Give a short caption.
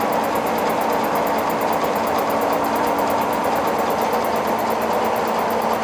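Kearney & Trecker milling machine running a Sandvik face mill through a facing cut across a TIG-welded stainless steel plate, milling the weld flush. It makes a steady, even machine hum with a constant whine that does not change for the whole pass.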